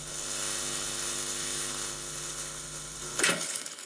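Steady electrical hum with a dense row of evenly spaced overtones, broken about three and a half seconds in by a brief loud burst of noise, after which the sound cuts off.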